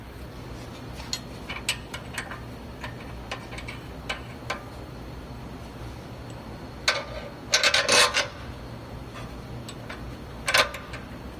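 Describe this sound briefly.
Metal clinks and rattles of hand tools and bolts being handled while transmission bolts are started by hand, in three short clusters, over a steady low background hum.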